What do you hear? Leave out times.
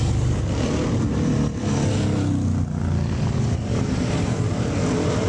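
Harley-Davidson V-twin motorcycles running as they ride past one after another at parade pace, the engine note shifting in pitch as each bike goes by.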